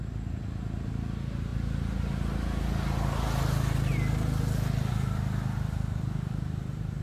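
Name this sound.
vehicle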